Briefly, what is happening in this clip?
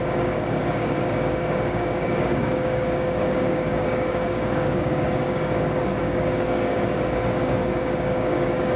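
A boat's 125 hp hydraulic thruster drive running steadily under power: a constant mechanical hum with a few held pitches, over the rush of the propeller wash.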